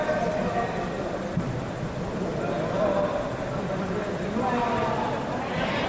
Soundscape Atelier Egon Schiele Art Centrum (3)
Český Krumlov, Czech Republic, 30 August 2012